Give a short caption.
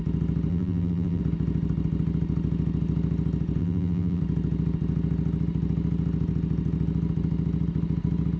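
1981 Yamaha XV750 Special's air-cooled V-twin idling steadily on its first run after a complete engine rebuild.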